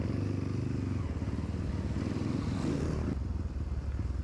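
Trail motorcycle engine running, revving up a little past two seconds in and dropping off sharply just after three seconds.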